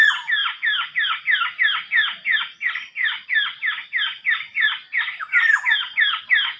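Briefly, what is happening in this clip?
Bird-trapping lure call.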